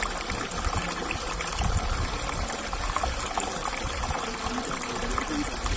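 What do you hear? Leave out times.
Shallow water trickling over a smooth rock channel and spilling into a still pool: a steady, quiet running-water sound full of small splashes and gurgles.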